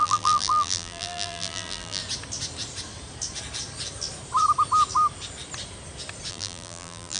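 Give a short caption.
Zebra dove (perkutut) cooing in rapid runs of short clipped notes: a run of about seven.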